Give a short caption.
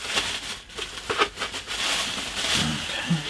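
Bubble wrap crinkling and rustling as it is handled and pulled off a wing half.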